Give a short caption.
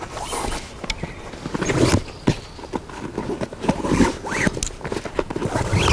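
A bootlace being pulled out of a leather hiking boot.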